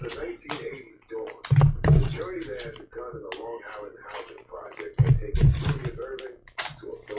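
Irregular light clicks and handling noises across a tabletop, with low thumps about one and a half seconds in and again about five seconds in. A faint, muffled voice runs underneath.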